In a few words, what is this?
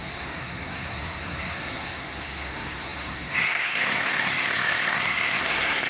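impact driver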